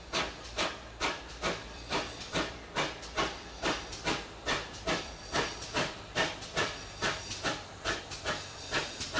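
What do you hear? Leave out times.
Steam locomotive 9681, a GWR-design 0-6-0 pannier tank.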